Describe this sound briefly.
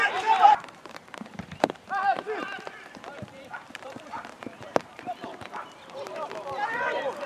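Football players shouting and calling to each other on the pitch, with scattered sharp clicks and knocks.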